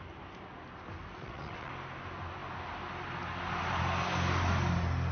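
A road vehicle driving past close by: engine and tyre noise grow steadily louder to a peak about four to five seconds in, then start to fade.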